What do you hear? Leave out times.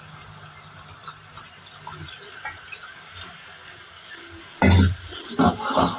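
A spoon knocking and clinking against a metal pan of liquid spice mixture.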